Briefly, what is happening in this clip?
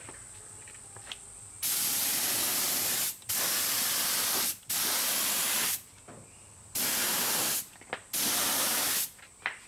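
Compressed-air gravity-feed spray gun spraying wood finish in about a dozen short bursts of hiss.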